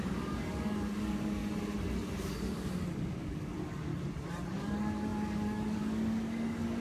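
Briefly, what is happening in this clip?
A car's engine heard from inside the cabin at speed, its note holding, dropping and climbing again several times with gear changes and throttle, over a steady rush of tyre and road noise on a wet track.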